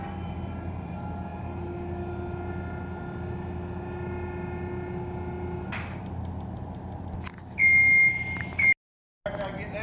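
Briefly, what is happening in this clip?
Genie GS-1930 electric scissor lift's hydraulic pump motor running with a steady low hum as the platform goes up, with a few light clicks.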